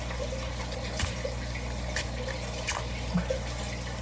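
Playing cards being mixed by hand: a few faint, short clicks and taps about a second apart over a low steady hum.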